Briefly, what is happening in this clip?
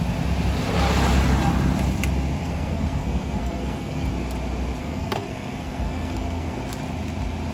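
Road traffic passing.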